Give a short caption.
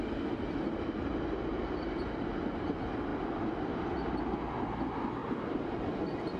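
Stainless-steel passenger cars of VIA Rail's Canadian rolling past at speed: a steady rumble and rush of wheels on the rails, with a light, regular clicking as the wheels cross rail joints.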